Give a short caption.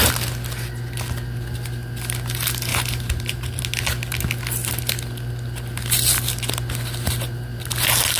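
Plastic courier mailer bag crinkling and being torn open by hand.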